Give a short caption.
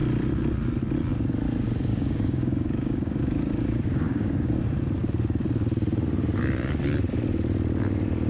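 KTM SX-F motocross bike's four-stroke single-cylinder engine running close up, its revs rising and falling as it is ridden slowly over dirt, with the pitch climbing a few times as the throttle opens.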